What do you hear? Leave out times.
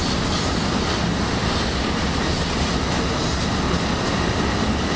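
NJ Transit Multilevel bilevel coaches rolling past at close range, a steady, even rumble of wheels on rail and car bodies.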